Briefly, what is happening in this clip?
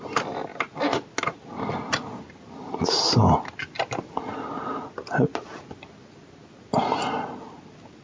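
Small screwdriver and plastic model-kit parts being handled while screws are driven into a dashboard assembly.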